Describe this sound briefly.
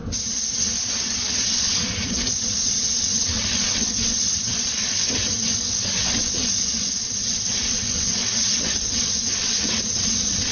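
Compressed air hissing steadily out of a homemade experimental air engine fed from a blow gun.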